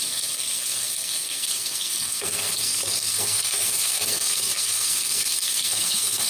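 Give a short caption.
Cubed carrots and potatoes frying in very hot oil in a nonstick pan.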